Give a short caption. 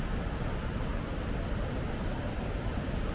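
Loud, steady roar of the Iguazu Falls close up: a dense rush of heavy falling water.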